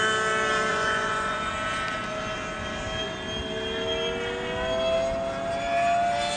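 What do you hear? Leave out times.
Radio-controlled jet model flying overhead.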